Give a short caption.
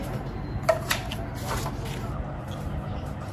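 Guillotine paper cutter.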